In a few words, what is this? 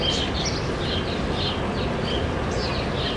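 bird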